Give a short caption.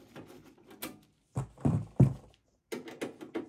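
A Phillips screwdriver working the rear screws of a Dell Inspiron 3671 desktop case: small clicks and rattles of the driver and screws against the metal case, broken by several knocks and thumps.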